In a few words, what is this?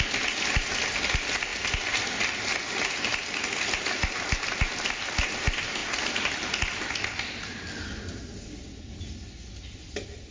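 applause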